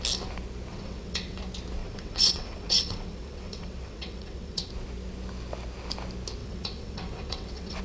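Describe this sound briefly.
Small metal clicks and clinks of nuts, washers and hand tools as the nuts are run down onto the oil pump cover studs of a VW Type 1 engine.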